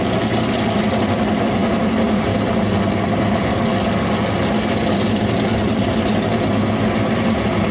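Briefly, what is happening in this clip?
Top Fuel dragster's supercharged nitromethane V8 running steadily.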